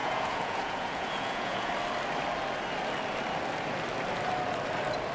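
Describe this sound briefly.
Large arena basketball crowd: a steady, loud din of cheering, clapping and many voices.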